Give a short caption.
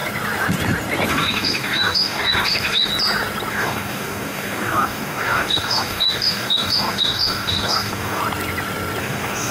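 Small birds singing.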